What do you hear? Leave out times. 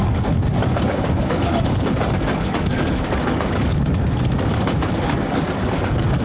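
A 15-inch gauge steam locomotive, a model of an SR&RL 2-6-2, running with its train: a continuous rumble with wheels clattering over the track.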